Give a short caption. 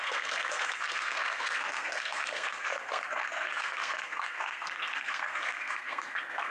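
A roomful of people applauding, many hands clapping steadily.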